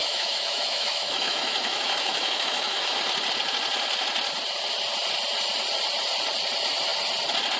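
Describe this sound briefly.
Delta belt and disc sander running steadily, its abrasive belt grinding small wooden game pieces pressed against it now and then.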